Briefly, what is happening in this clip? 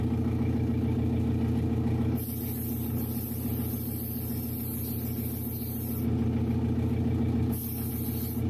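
Steady hum of a paint spray booth's exhaust fan.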